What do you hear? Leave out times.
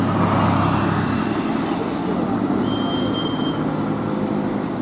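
Road traffic passing.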